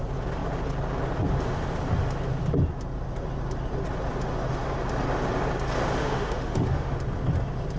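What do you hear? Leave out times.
Steady engine and road noise inside a car driving in rain, with rain hiss on the car and scattered sharp taps.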